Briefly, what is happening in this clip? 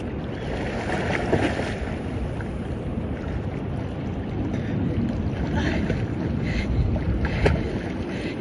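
Wind rumbling on the microphone.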